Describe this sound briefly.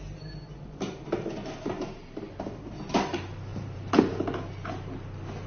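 Metal top cover of a CP Plus network video recorder being handled and fitted onto its chassis: scattered light knocks and scrapes of metal on metal.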